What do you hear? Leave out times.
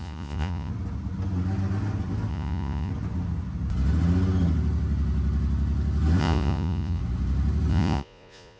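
BMW E36 drift car's engine heard from inside the stripped cabin while driving.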